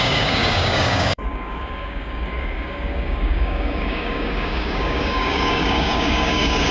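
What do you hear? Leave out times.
Twin-engine jet airliner climbing out after takeoff: steady engine roar with a faint whine, growing louder throughout.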